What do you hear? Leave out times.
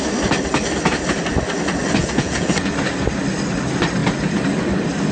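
Train running along the track, heard from inside the carriage: a steady rumble with irregular clicks and knocks from the wheels.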